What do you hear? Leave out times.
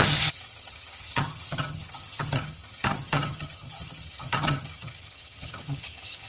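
Anchovy fillets sizzling in hot olive oil in a nonstick pan, with a slotted spatula scraping and tapping against the pan as it stirs.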